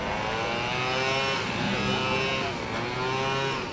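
Drag racing car's engine revving up and down in about three long swells over a steady low running note, heard faint and distant.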